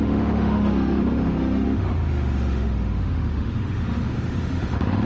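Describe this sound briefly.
Polaris Sportsman HighLifter ATV's twin-cylinder engine running at a steady cruising pitch while riding a dirt trail, heard from the rider's seat.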